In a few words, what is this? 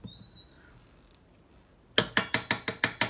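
clicking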